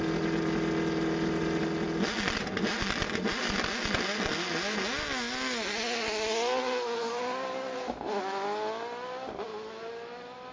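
Racing sports prototype engine held at steady high revs on the start line. About two seconds in, the car launches and accelerates hard at full throttle through several quick upshifts, each a rising pitch that drops at the shift. The sound fades near the end as the car pulls away up the hill.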